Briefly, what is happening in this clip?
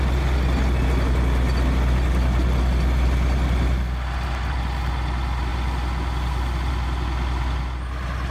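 Laverda 3600 combine harvester, converted to a straw chopper, running with its engine and machinery droning steadily.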